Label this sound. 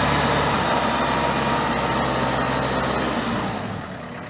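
tractor engine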